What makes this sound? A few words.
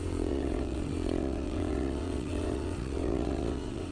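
motorcycle engine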